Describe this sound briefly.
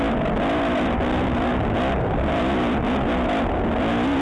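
Enduro motorcycle engine revving up and down continuously as the bike is ridden along a dirt trail, loud on the onboard camera's microphone.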